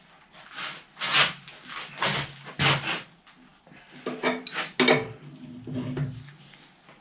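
Hand work on the steel hydraulic fittings and hoses of a homemade log splitter: a series of short metallic clinks, knocks and rubbing noises as fittings and tools are handled, several separate bursts.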